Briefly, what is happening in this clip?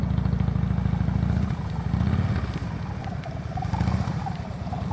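Motorcycle engine running at low speed through a slow cone course, a steady low rumble heard from inside a car.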